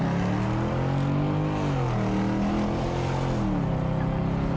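Car engine heard from inside the cabin as the car accelerates: the revs climb, then fall as it shifts up, twice, about two seconds in and again near the end.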